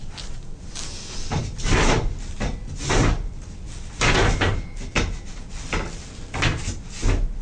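Wooden bed slats being shifted and laid flat on a platform bed frame: a string of irregular light wooden knocks and scrapes.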